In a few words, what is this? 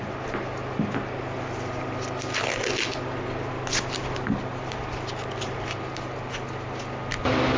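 painter's tape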